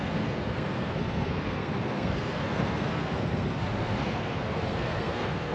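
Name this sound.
ocean surf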